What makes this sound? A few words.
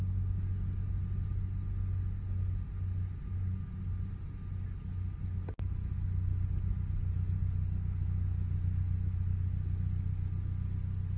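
boat engine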